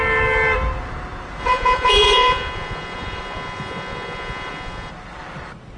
Grevenbroich Am Sodbach, Grevenbroich, Deutschland - Parking spot
Traffic jam in the parking lot
Grevenbroich, Germany